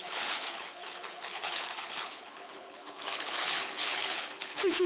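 Wrapping paper rustling and crinkling in several bursts as it is pulled off a gift. Near the end come three short high-pitched vocal sounds in quick succession, the loudest thing heard.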